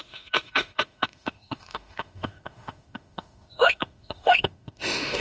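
A woman laughing: a quick run of short breathy "ha" pulses that slows and fades away. Two louder short sounds follow about three and a half seconds in, then a soft breathy rustle near the end.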